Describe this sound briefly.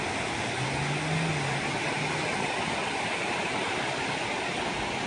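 Small ocean waves breaking and washing up on a sandy beach: a steady rush of surf.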